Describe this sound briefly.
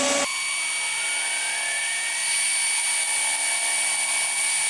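Milwaukee cordless drill in low speed boring a 13 mm twist bit into a steel square tube, running steadily under load.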